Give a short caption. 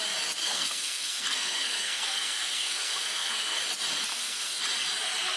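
Steady loud hiss with a few faint knocks and brief dips in its lower part, heard around a pneumatic benchtop bottle-labeling machine at work.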